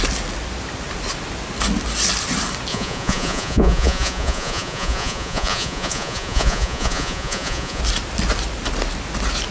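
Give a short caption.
Silicone spatula stirring and folding soft white bean paste dough in a glass bowl: irregular wet squishing and scraping against the glass, with a few sharp knocks.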